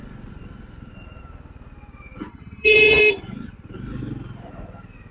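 A vehicle horn gives one short, loud blast of about half a second, about two and a half seconds in. Under it, a motorcycle runs faintly at low speed.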